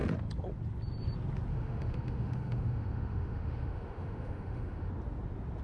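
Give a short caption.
Wind buffeting the microphone: a steady, uneven low rumble.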